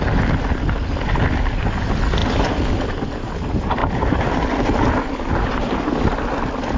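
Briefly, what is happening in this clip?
Wind buffeting the camera microphone and tyres rolling over a dirt trail as a mountain bike is ridden downhill, with scattered knocks and rattles from the bike over bumps.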